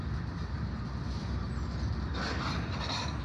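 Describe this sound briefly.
Freight cars of a long train rolling past close by.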